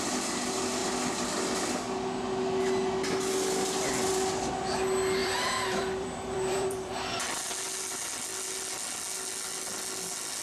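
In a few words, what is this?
MIG welder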